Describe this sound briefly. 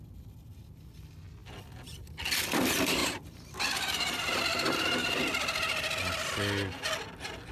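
RC rock crawler climbing a boulder: scattered small clicks and scrapes of tyres on rock over a faint low rumble.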